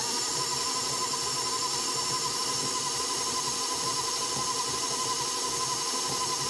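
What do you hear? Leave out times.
KitchenAid Pro 600 stand mixer motor running with a flex-edge beater creaming butter and sugar, a steady whine with a regular pulsing rhythm.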